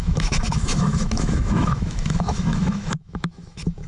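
Wind buffeting an action camera's microphone, with a quick run of knocks and taps from the camera being handled or carried over rock. The wind rumble dies away about three seconds in, leaving a few sharp clicks.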